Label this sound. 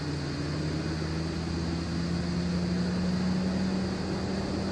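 motor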